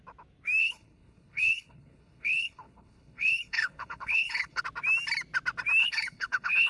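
Grey francolin (teetar) calling: loud, short rising whistled notes repeated a little under once a second. Just under four seconds in, the call quickens into a rapid run of rising notes and clipped chattering notes.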